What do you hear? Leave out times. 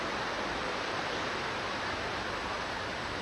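Steady rushing hiss of beach ambience, as picked up by an old camcorder microphone.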